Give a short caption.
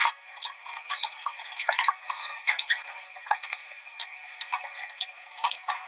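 Thread tap being turned by hand inside a bicycle fork's steerer tube with a T-handle, in short turns forward and back: irregular metal clicks and ticks.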